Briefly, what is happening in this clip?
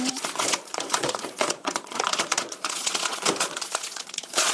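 Plastic film on a meat tray crinkling and crackling irregularly as it is slit with a knife and peeled off by a hand in a disposable plastic glove.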